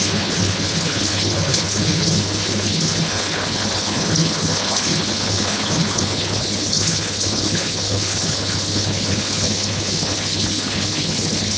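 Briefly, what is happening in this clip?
Shower water running steadily onto a tiled shower floor and a wet dog being bathed, a constant hiss with a steady low hum underneath.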